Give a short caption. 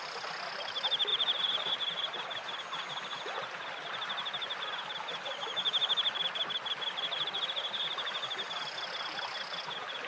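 A cricket trilling: a fast, high-pitched pulsed chirp held almost without pause, broken by a few short gaps. Under it runs the steady rush of flowing water from the turning water wheel and the stream.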